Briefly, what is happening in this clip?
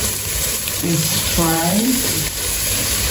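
Food sizzling as it fries in a hot pot, with steady hissing and the scrape and knock of stirring.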